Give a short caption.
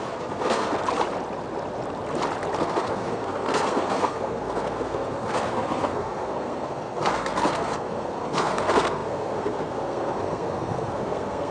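River water running steadily.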